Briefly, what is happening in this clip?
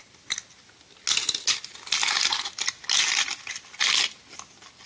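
Small plastic zip-lock bag crinkling as it is handled and opened to tip out tiny flower embellishments.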